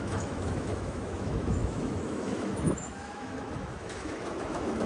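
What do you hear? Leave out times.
Go-kart driving over a smooth concrete track, heard from aboard: a steady rumble of wheels and chassis.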